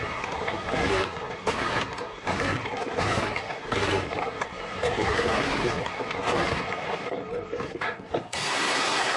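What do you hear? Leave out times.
Hollow-chisel mortiser chopping into a wooden board.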